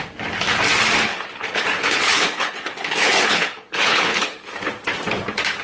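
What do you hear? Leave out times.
A parcel being unpacked by hand: paper and cardboard packaging rustling and tearing in irregular bursts, with short gaps between them.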